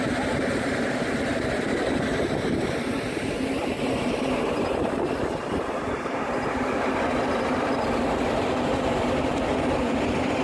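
Steady engine rumble of a passenger ferry with a constant low hum, heard from the open deck with wind on the microphone.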